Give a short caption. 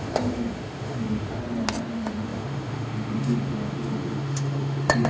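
Boiled rice dropped into hot ghee in a metal pot, sizzling.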